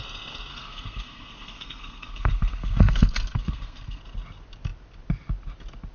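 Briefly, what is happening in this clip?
Dirt bike engine running at steady revs.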